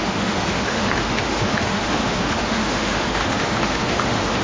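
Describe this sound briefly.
Steady rain falling on a surface, a dense even hiss dotted with small drop clicks.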